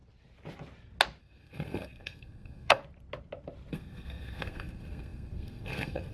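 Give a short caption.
Hand-tool work on a snowmobile's recoil pull-starter housing on a cardboard box.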